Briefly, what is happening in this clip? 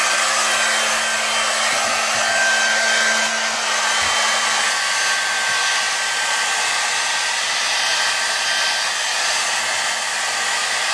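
Handheld hair dryer running steadily on a wet dog's coat: an even rush of air with a low motor hum and a thin, steady high whine.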